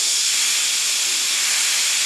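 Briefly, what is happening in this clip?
Coolant spraying inside the enclosure of a Brother Speedio M300X3 CNC mill-turn machine as it machines a metal part: a loud, steady hiss.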